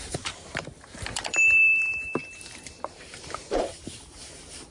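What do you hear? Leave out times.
Soft rustling and scattered sharp clicks as a pit bull shifts and climbs about on a car's front seats.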